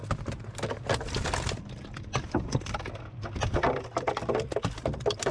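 Irregular sharp knocks and clatter against a wooden boat hull as a gill net is hauled aboard and mullet are dropped into the bottom of the boat.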